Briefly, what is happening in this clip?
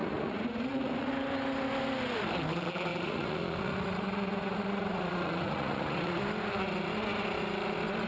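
Electric motors and propellers of an FPV tricopter buzzing loudly close to the onboard camera, the pitch rising and falling as the throttle changes.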